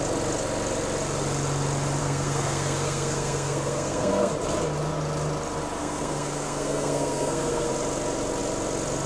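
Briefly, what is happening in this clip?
Diesel bus engine idling steadily while the bus stands at a stop, heard from inside the passenger saloon as a low, even hum.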